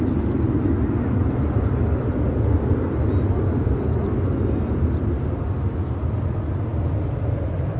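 Airbus A320 jet engines rumbling steadily as the airliner climbs away after takeoff, the sound slowly easing as it recedes.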